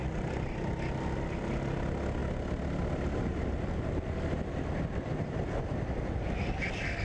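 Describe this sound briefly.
Rental go-kart engine heard onboard under racing load, its pitch climbing slowly as it accelerates and dropping back into the corners, again and again, with wind rumbling on the microphone.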